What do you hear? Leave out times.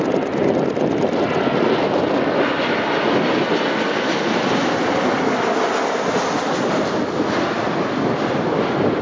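Embraer E190 airliner's two GE CF34 turbofan engines passing low overhead on final approach.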